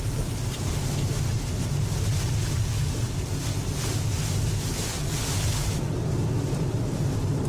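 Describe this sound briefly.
A car driving on a wet road in the rain, heard from inside the cabin: a steady low road rumble under the hiss of rain and wet tyres.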